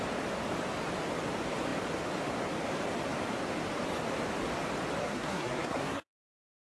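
Steady rush of fast, shallow river water churning over rocks and small rapids, which cuts off abruptly about six seconds in.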